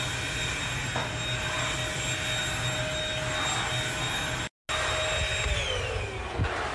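Corded stick vacuum cleaner running on carpet with a steady motor whine, then winding down with falling pitch about five and a half seconds in as it is unplugged at the wall outlet. A couple of sharp clicks near the end.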